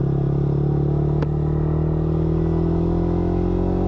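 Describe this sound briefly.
Yamaha R15's single-cylinder engine running under way as the bike rides along.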